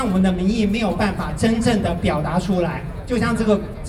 Chiang Kai-shek Memorial Hall, Taipei - Speech
Taiwan's well-known theater director, Speech against nuclear power, Zoom H4n + Soundman OKM II